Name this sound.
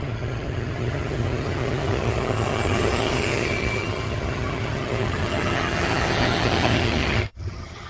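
traffic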